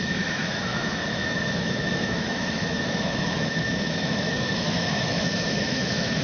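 Twin jet engines of a Grumman F-14 Tomcat running at low taxi power: a steady rumble with a steady high whine over it.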